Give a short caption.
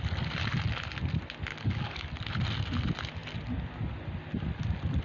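Plastic poly mailer bag crinkling and rustling as hands turn and squeeze it, with irregular low thumps of handling.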